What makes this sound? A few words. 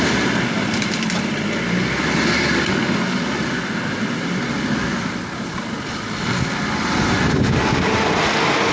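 jeep engine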